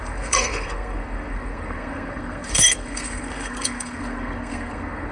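Metal L-bracket mounting tabs clinking in the hand: a light click about half a second in, one sharp ringing clink about two and a half seconds in, and a faint tick soon after.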